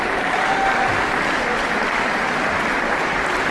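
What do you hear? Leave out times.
Large audience applauding steadily, welcoming the orchestra as it walks on stage, with a few short high whistles rising over the clapping.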